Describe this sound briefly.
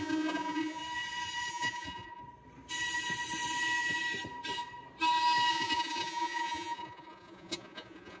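A Connecticut Company trolley car sounds its air whistle in a series of blasts as it approaches a road grade crossing.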